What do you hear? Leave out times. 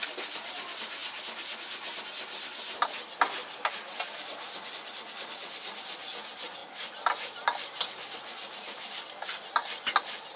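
Egg fried rice stir-frying in a wok: a steady sizzling hiss, with frequent scrapes and clinks of a metal ladle and spatula against the wok as the rice is tossed.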